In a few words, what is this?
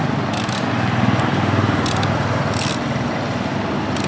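ratchet wrench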